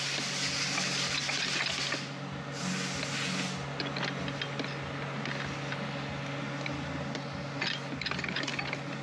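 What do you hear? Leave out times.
Metal clicking and rattling in bursts as a drum and its shaft are wiggled and turned by hand inside a Ford 10R80 ten-speed automatic transmission case, working the splines and clutch plates into line so the drum will drop down. A steady low mechanical hum runs underneath.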